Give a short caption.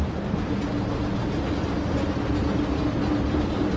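A New Orleans St. Charles streetcar running on its rails at close range.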